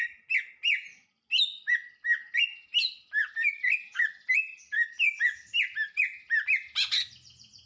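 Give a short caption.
Male green leafbird (cucak ijo) singing.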